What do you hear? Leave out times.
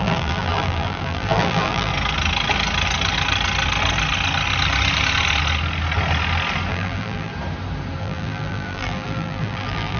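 Caterpillar hydraulic excavator's diesel engine running steadily while it digs, with a whine that rises and falls in pitch as the boom and bucket move.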